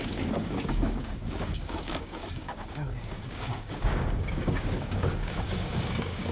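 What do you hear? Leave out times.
A gloved hand rummaging through trash in a dumpster: plastic bags, wrappers and cardboard rustling and crinkling without a break, with knocks and a few heavier thumps as items are shifted.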